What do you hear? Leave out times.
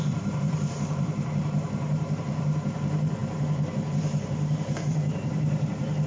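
Electric potter's wheel running, its motor giving a steady low hum that pulses evenly, as it spins a leather-hard bowl for trimming.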